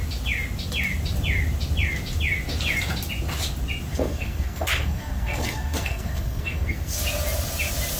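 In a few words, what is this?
frying chicken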